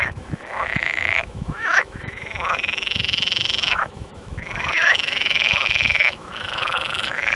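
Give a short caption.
A chorus of frogs calling: long, wavering, crying calls, one after another with short gaps between them.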